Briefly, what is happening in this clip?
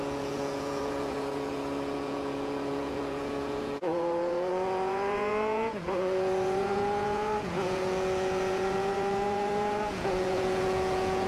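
Kawasaki Z900 inline-four engine under hard acceleration.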